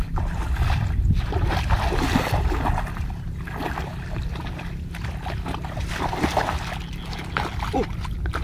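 Bare feet wading and sloshing through shallow muddy water in irregular splashes, over a steady low rumble.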